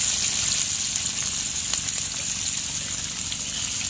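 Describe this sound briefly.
Breaded fish frying in hot oil: a steady sizzle.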